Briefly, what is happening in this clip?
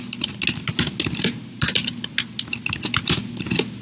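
Typing on a computer keyboard.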